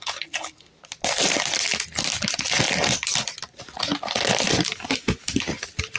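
Foil wrapper of a Panini Chronicles baseball card pack crinkling and tearing in irregular bursts as it is handled and opened, with a brief pause about half a second in.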